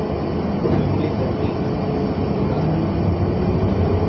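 London Underground train running along the track, heard from inside the carriage: a steady rumble with a faint steady hum above it.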